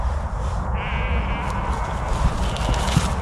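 A sheep bleats once, briefly, about a second in, over a steady low outdoor rumble. A few scuffs and rustles follow near the end.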